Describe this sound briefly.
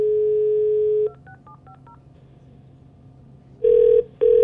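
Telephone line sounds as a call is placed.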